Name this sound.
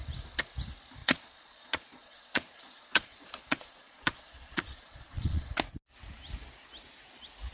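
machete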